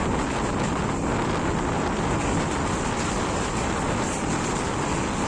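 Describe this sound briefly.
Steady running noise of an S14 diesel multiple unit at speed, heard from outside a carriage window: wheels on the rails and the rush of air past the train, with wind buffeting the microphone.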